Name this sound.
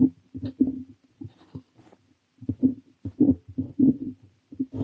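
fountain pen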